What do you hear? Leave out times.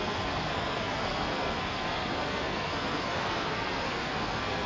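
River rapids running over rocks: a steady rush of water.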